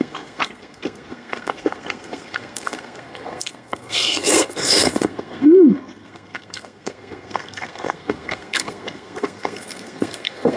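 Close-up eating sounds: chewing with frequent small wet mouth clicks as rice, greens and crisp-fried chicken and tempe are eaten by hand. A louder crunching comes about four seconds in, and a short falling 'mm' from the eater about five and a half seconds in.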